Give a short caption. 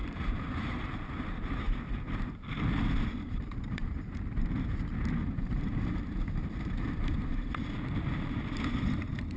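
Wind rumbling on the microphone, swelling and easing, over the crunch and scrape of crampon-shod boots on snow and rock, with a few sharp clicks.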